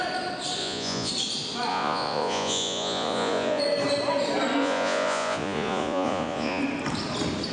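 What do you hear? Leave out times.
A basketball bouncing on a gym floor amid players' shouts and chatter, echoing in a large hall.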